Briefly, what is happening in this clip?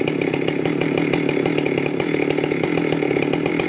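Husqvarna 394 XP two-stroke chainsaw revving. The throttle is blipped again and again.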